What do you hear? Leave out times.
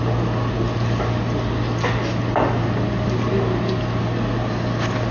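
Stainless-steel mixing bowls knocking and clinking as a cook handles them.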